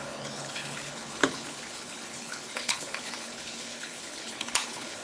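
Steady hiss with three sharp clicks, about a second and a half apart, of the radio's plastic parts and circuit board being handled.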